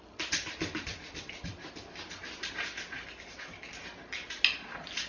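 Sipping and swallowing cola, then lip smacking and small wet mouth clicks while tasting it: a run of irregular little clicks, with one louder click near the end.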